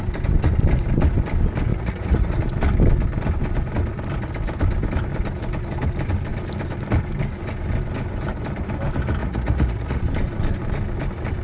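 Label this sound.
boat engine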